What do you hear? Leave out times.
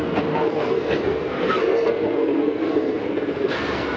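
Train of heritage carriages rolling along the track, heard from aboard: a steady rumble of wheels on rail, with scattered clicks and rattles.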